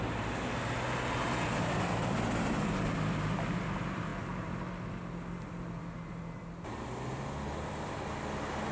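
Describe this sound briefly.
Modern BMW-era MINI cars driving slowly past one after another, each engine and tyre sound swelling as the car nears and fading as it goes.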